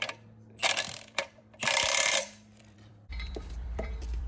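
Milwaukee cordless impact wrench hammering briefly on a nut on an anchor bolt of a steel base plate: a short burst about a second in and a louder one about two seconds in. After that, light metal clicks of nuts being handled over a steady low rumble.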